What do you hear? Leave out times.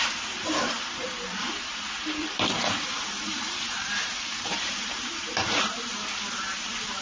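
Curry sizzling in a kadai as a metal ladle stirs it.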